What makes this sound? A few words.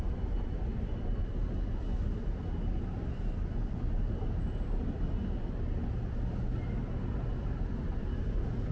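traffic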